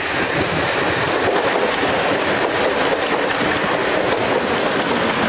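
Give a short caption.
Electric multiple unit train passing close by.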